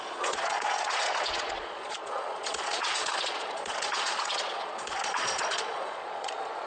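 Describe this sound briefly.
Several small-bore .22 biathlon rifles firing single shots at uneven intervals, sharp cracks from different shooting lanes overlapping one another, over steady crowd noise.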